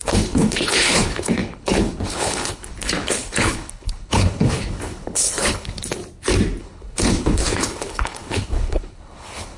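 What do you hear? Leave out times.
Hands squeezing, stretching and kneading a large mass of glossy slime: irregular sticky squishing and crackling that comes in uneven clusters, with a couple of brief lulls.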